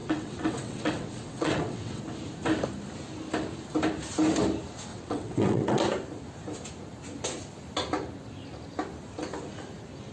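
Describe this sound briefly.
Whiteboard marker and movement at the board.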